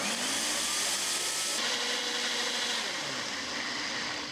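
Nutri Ninja blender motor running at high speed, blending young coconut meat and coconut water into coconut milk in its single-serve cup. The motor speeds up at the start, its pitch shifts about three seconds in, and it winds down near the end.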